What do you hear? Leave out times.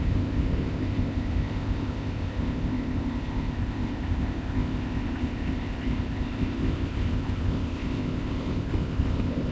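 Yamaha FZS600 Fazer's 600 cc inline-four engine running through an SP Engineering aftermarket exhaust, idling steadily.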